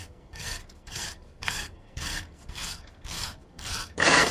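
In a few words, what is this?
wire brush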